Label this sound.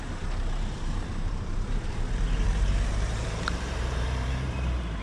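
passing vehicle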